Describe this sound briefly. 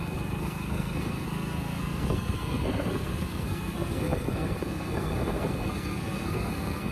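Motorcycle engine running steadily at cruising speed, with wind and road noise, heard from the rider's seat.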